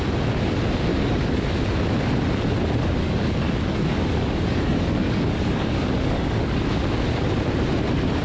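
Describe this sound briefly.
Steady rush of tyre and wind noise from a car cruising on a highway, even throughout with no pitched engine note standing out.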